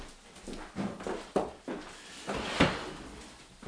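A string of knocks and bumps from people moving about a dining table: footsteps, a plate set down on the cloth-covered table and a wooden chair pulled out. The loudest knock comes almost three seconds in.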